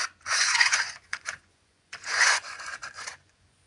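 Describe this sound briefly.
Plastic toy car pushed back and forth on a hard floor, its wheels and drive rasping in about five short strokes.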